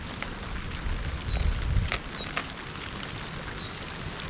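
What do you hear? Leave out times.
Steady rain with a shovel digging into wet soil, the blade scraping and knocking sharply several times.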